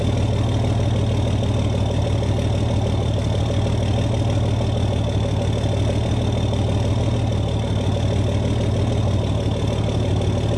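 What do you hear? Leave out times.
John Deere tractor engine idling steadily, with a steady high whine over the low engine hum.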